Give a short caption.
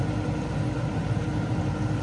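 Beef pieces boiling hard in a nonstick pan: a steady low rumble of bubbling, with a few sharp clicks of a wooden spatula against the pan.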